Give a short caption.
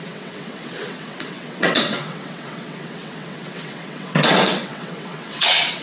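Packing tape pulled off a handheld tape dispenser and torn off in short rips, four of them, the last two close together.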